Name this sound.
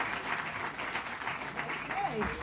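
audience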